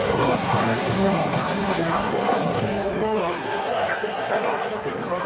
köln, alcazar - fc köln anthem
at this place, cologne carnival survives the whole year. what you hear is the hymn of cologne soccer club fc köln.
Cologne, Germany